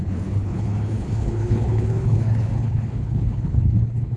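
Steady low hum of a motor vehicle engine running, with a faint rising tone between about one and a half and two and a half seconds in.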